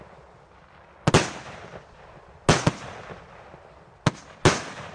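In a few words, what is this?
firework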